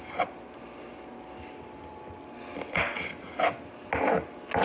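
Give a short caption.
Chef's knife slicing small sweet bell peppers on a cutting board: sharp knocks of the blade hitting the board, about seven in an irregular run.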